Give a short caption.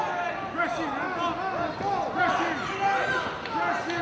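Crowd noise at a cage fight: many voices shouting and calling out over one another, with no single voice clear.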